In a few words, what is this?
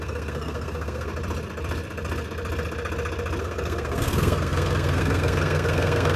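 tractor engine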